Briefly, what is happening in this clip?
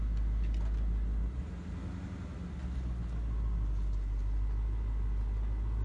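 2015 Ford Mustang GT's 5.0-litre V8 idling steadily.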